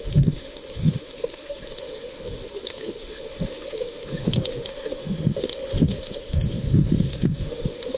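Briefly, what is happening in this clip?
Muffled underwater water noise: sloshing and gurgling.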